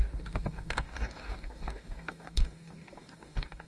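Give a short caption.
Underwater sound through a GoPro housing fixed to a chum pot.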